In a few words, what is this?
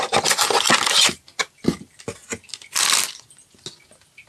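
plastic bag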